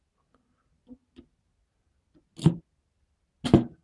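Two sharp clacks about a second apart, after a couple of faint ticks, from a homemade magnetic spring piston: magnets and a spring inside a plastic shaker-flashlight tube, clicking as the rod is pushed down and the magnets pull together.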